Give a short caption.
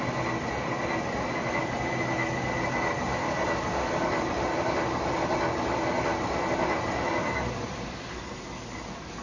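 Tissue paper rewinder machine running.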